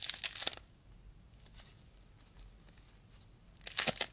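Crisp caramelised crust of a baked canelé crackling as it is squeezed and torn open by hand, in two bursts: one lasting most of a second at the start, and a shorter, louder one about four seconds in.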